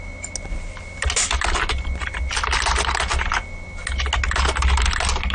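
Typing on a computer keyboard: three quick runs of keystrokes, the first starting about a second in, at a low level.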